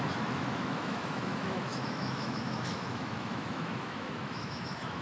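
Steady rumble of road traffic. A faint, high-pitched run of short pips comes twice, about two seconds in and again near the end.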